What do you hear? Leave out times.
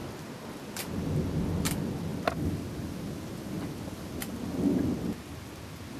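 Thunder rumbling over steady rain.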